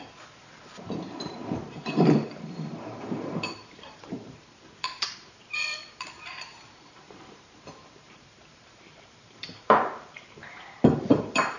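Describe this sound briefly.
Metal spoons clinking and scraping against ceramic soup bowls.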